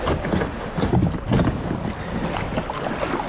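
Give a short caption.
Sea kayak under way: paddle blades splashing into the water at irregular intervals, with wind buffeting the microphone.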